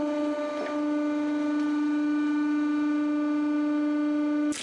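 Hydraulic press running with a loud, steady hum as the ram lowers onto plastic rings of cap-gun caps. Near the end the hum drops and a sudden burst of noise cuts in as the caps are crushed and go off.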